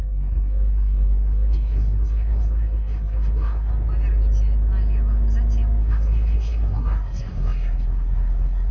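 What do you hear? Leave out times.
Heavy truck's diesel engine and road rumble heard from inside the cab while driving, a loud, steady low drone that eases down in steps later on as the truck slows.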